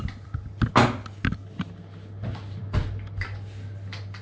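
Scattered knocks and clicks as shortcrust dough is rolled out on a board, with one louder knock about a second in, over a steady low hum.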